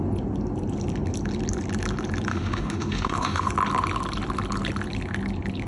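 Coffee poured from a one-cup Bialetti Moka Express stovetop pot into a ceramic mug: a thin splashing trickle that is fullest a little past the middle, thins to a dribble and stops shortly before the end.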